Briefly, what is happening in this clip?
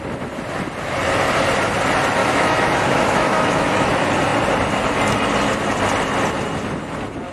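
Heavy trucks driving past in a parade, their diesel engines running, the sound swelling and easing as each one goes by.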